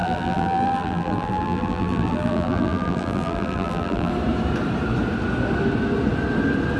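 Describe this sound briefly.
Incheon Metro Line 1 train's traction motors whining under their Alstom IGBT inverter, over a steady wheel and rail rumble.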